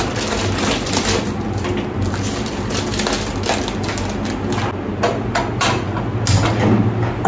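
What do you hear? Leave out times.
Water from a tap running into a sink in uneven spurts, with scattered clicks and clinks of things being handled.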